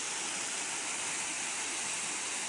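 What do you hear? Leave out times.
Waterfall running low, a thin stream of water falling down a rock face and splashing into a pool below: a steady, even hiss of falling water.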